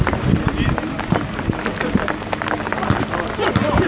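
Outdoor ambience at an amateur football pitch: scattered, irregular light taps and knocks over a low background, with faint distant voices.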